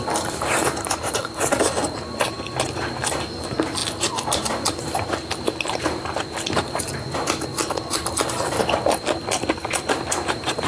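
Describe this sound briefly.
Close-miked eating with the hands: chewing and mouth smacks, with wet clicks from fingers working curry and rice, in a dense stream of small clicks. A faint steady high tone sits underneath.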